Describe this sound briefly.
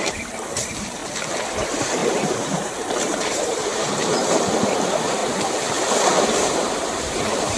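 Water sloshing and splashing as African elephants wade and bathe in a waterhole.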